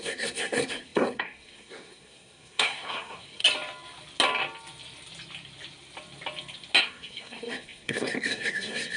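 Stone pestle grinding on a flat stone mortar (cobek), crushing chilies and garlic in fast rubbing strokes. The grinding pauses in the middle, where a few sharp knocks of stone on stone are heard, and then resumes near the end.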